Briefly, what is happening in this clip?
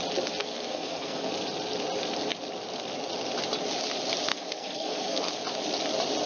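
High-powered gas wok burner running loud and steady, with stir-fried vegetables sizzling in a hot wok.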